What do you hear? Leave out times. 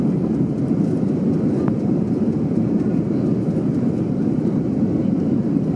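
Steady engine and airflow noise of an Airbus A320 in its climb after takeoff, heard from a window seat inside the cabin: a loud, even, low rumble.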